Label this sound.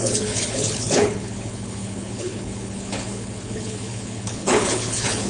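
ladle stirring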